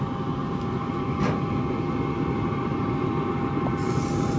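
Steady whirring hum over a low rumble, from a Pit Boss Titan pellet grill's fan running with the lid open. A faint click comes about one and a half seconds in.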